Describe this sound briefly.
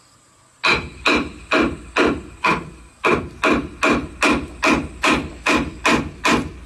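A wooden mallet striking a chisel as it cuts into a wooden beam.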